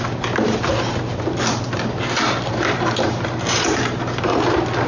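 Cardboard box being handled and its flaps pulled open: a series of short knocks and scraping rustles of cardboard, about six in all.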